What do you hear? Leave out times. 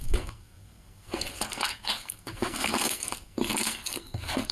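Clear, pale green jelly slime pressed and kneaded by hands, giving dense, irregular runs of short crackles and clicks with brief pauses between handfuls.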